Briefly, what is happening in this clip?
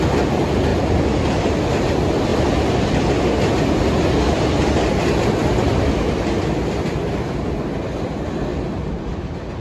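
New York City subway train running past on the rails, its wheels clacking over the rail joints.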